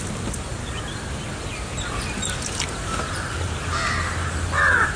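A bird calls three times in the second half, short calls with a slight downward bend, the last one the loudest. Underneath are faint rubbing and small clicks from hands mixing a crumbly flour-and-spice mixture on a steel tray.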